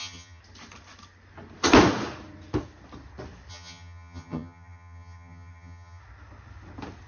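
Handling sounds of a trigger spray bottle of ceramic wax being used on a lawn tractor hood: one loud, short spray-and-knock about one and a half seconds in, a smaller click just after, then scattered light clicks and soft cloth wiping over a steady low hum.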